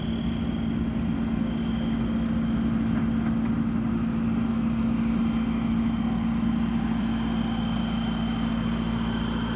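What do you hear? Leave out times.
Diesel road-works machinery running steadily.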